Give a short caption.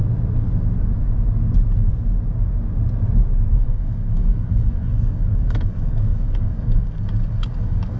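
A 2022 Mazda3 with a 2.0-litre SKYACTIV-G four-cylinder driving on a street: a steady low rumble of engine and road noise.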